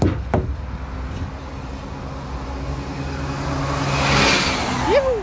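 A road vehicle passing close by on the highway: its noise swells to a peak about four and a half seconds in, with a brief swooping pitch, then drops away quickly. Two sharp knocks come about half a second in.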